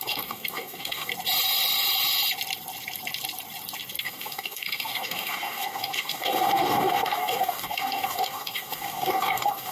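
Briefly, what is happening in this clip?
Scuba diver breathing through a regulator underwater.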